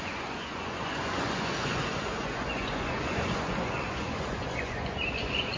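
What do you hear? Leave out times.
Steady background hiss of ambient noise, with birds chirping.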